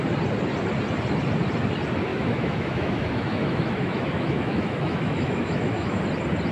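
Steady rushing rumble of a moving vehicle, with faint short high chirps repeating in the background.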